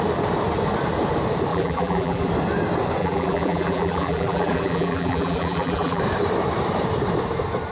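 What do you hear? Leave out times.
Diesel-hauled passenger train passing at speed.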